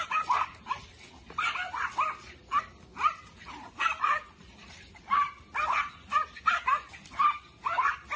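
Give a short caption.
Several small dogs yapping and barking excitedly, many short high-pitched yips in quick, irregular succession.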